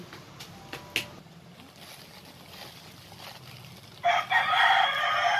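A rooster crowing, starting about four seconds in: one loud, long held call.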